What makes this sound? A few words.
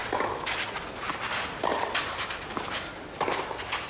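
tennis rally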